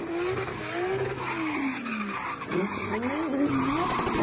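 Drift car sliding sideways: its engine revving up and down over a steady squeal of spinning tyres.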